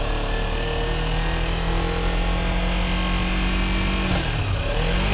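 Motorcycle engine running steadily under way, with wind and road noise. Near the end its note drops, then rises and falls in a brief free rev as a gearshift misses into neutral.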